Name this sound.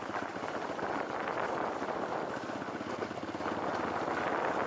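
motorcycle engine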